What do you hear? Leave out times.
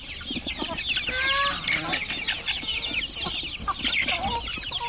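A flock of young chickens clucking and peeping as they peck at feed, short calls overlapping and repeating all through.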